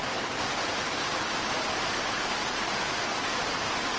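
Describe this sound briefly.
Steady rush of a stream cascading over a sloping rock slab.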